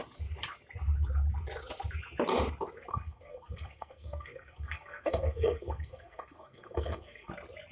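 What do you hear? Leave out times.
Handfuls of chopped beetroot and carrot dropped into a blender jar of water: irregular splashes and plops.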